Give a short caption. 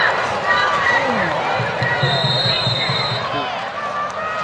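Field-side sound at a high school football game: many overlapping voices of players and spectators.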